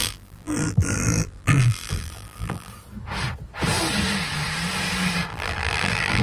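A man waking in bed: a few sharp breaths and snorts as he stretches, then a long drawn-out yawn with a wavering groan in it, which cuts off near the end.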